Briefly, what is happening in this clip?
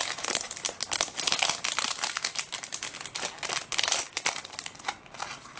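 Small clear plastic jewellery bag and paper card being handled by hand.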